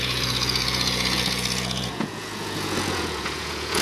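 Digitrac PP51i tractor's diesel engine running under load, pulling a loaded trolley. The steady low engine note shifts abruptly about halfway through and again near the end.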